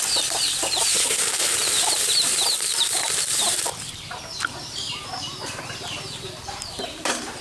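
Meat sizzling on a charcoal grill, a loud hiss that stops suddenly about three and a half seconds in. Chickens cluck and chirp throughout. A single sharp knock comes near the end.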